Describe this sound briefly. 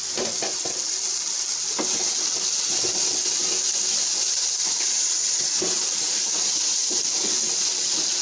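Small potatoes and dried fish sizzling as they fry in spice masala in a metal pot.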